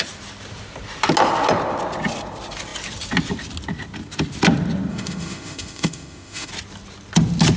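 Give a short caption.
Gloved hands working on fuel-line fittings and a wiring connector in a car's engine bay.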